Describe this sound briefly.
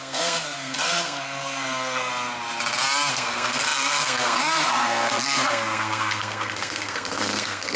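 Small dirt bike engine revving up and down repeatedly as it is ridden around, its pitch rising and falling with the throttle.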